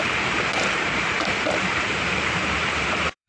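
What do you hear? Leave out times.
Steady rush of a flowing stream.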